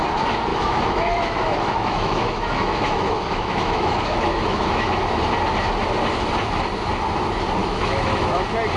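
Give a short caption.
Mine-train roller coaster cars running along the track: a steady rumble and clatter of wheels on rail.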